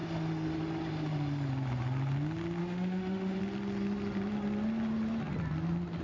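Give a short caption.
Jeep Cherokee engine idling with a low rumble.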